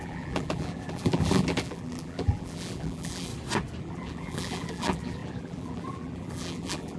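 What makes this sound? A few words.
handling noise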